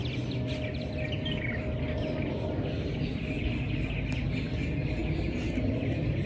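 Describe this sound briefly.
Outdoor ambience of birds chirping and calling over a steady low rumble.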